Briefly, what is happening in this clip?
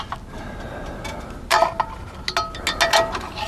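Irregular sharp metallic clicks and clinks, some with a short ringing tone, as the metal parts of a satellite dish mount are handled and knocked together.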